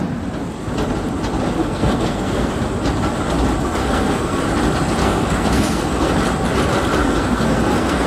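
Škoda 15T low-floor tram passing close on curved street track, wheels rolling with a rapid clacking over rail joints and points. A faint steady high tone joins about two and a half seconds in.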